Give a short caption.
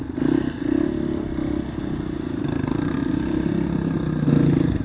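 Quad bike (ATV) engine running under load as it is ridden through mud.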